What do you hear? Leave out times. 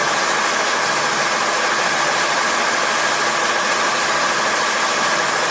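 Rice combine harvester running steadily while it unloads grain through its auger into a truck: a constant mechanical drone of engine and running machinery, with steady hum tones and no change in speed.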